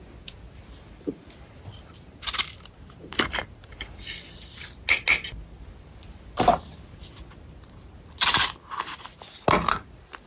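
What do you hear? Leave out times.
Clear glossy slime full of small foam beads being squeezed and stretched by hand, with dense crackling and popping.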